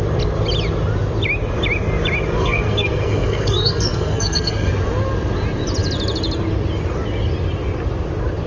Broekkade, Schiedam, Netherlands - Trains, frogs, birds
Recorded with Dodotronic parabolic dish.